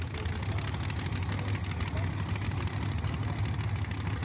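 Drag-racing muscle car's engine idling at the starting line, a steady, deep, loud rumble.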